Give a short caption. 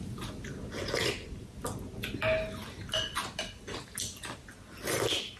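A person chewing and eating pho: soft, irregular mouth smacks and small clicks.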